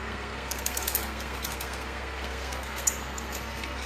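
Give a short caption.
Scattered light clicks and clinks of a Vessel screwdriver's metal shaft and bits being handled and packed into their clear plastic case.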